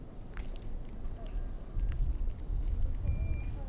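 Steady high-pitched insect chorus over a low rumble that gets louder about two seconds in.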